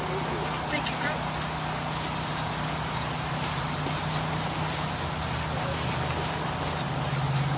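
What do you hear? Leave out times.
Steady, high-pitched chorus of insects, an unbroken trill that does not change.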